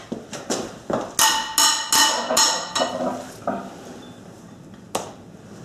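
Hand tools clinking metal on metal at the Torx head bolts of a Datsun L24 cylinder head as the bolts are worked loose. Light clicks lead into four sharp ringing clinks about half a second apart around one and a half seconds in, with one more click near the end.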